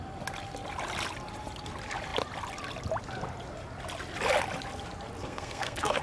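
Hand splashing and swishing pond water while rinsing arum leaves, with drips and trickles; a handful of separate splashes, the loudest about four seconds in.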